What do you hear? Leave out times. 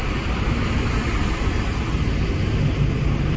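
Car cabin noise while driving: a steady low engine and tyre rumble.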